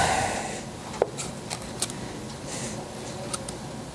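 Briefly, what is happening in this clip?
Gas torch flame burning steadily while a small engine intake tube is heated to anneal it soft for bending.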